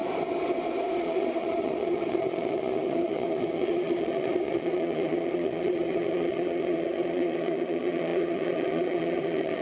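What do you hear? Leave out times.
Rocket engine running from liftoff, heard from a camera on the rocket's own body.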